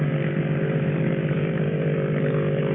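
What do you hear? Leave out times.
A steady engine drone holding one pitch throughout.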